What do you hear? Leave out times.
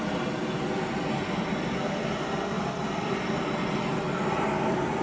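GrillGun handheld propane torch burning steadily, its flame directed into lump charcoal to light it: an even rushing sound with a faint steady hum in it.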